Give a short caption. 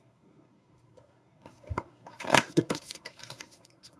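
Trading-card packaging torn and crinkled by hand in irregular crackly bursts as a blaster box and its foil packs are opened.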